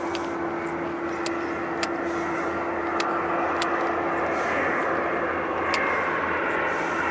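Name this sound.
engine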